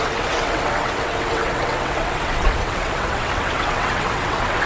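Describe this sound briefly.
Steady rush of river current around a boat.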